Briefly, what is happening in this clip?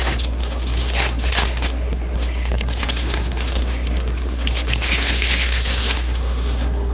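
Plastic wrapping on Yu-Gi-Oh trading cards crinkling and tearing as it is opened by hand.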